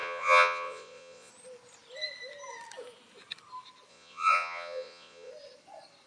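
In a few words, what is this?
dog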